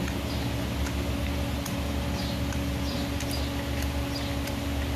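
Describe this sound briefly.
A hoof knife paring the sole and frog of a horse's hoof: short, irregular scraping cuts and snicks, over a steady low hum.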